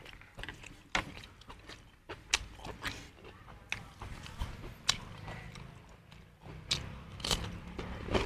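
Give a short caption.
A person chewing and biting close to the microphone: mouthfuls of goat offal and raw cucumber, with many sharp, irregular crunches and clicks.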